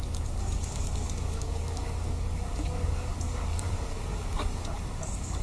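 Mute swans feeding in shallow water, with light splashing and small scattered clicks as they dip and dabble their bills, over a steady low rumble.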